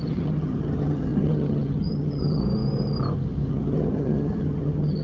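Honda CBR250RR's parallel-twin engine running at low revs as the bike creeps along at walking pace, its pitch rising and falling a little with the throttle.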